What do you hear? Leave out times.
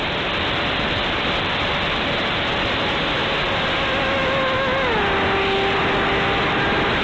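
Airflow rushing loudly over the onboard camera's microphone on an F-27C Stryker electric RC flying wing in flight, with the faint steady whine of its electric motor underneath.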